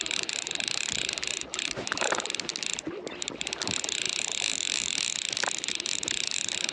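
Fly reel's ratchet clicking rapidly and continuously as line is wound and pulled while a hooked brown trout is being played, with a couple of brief pauses.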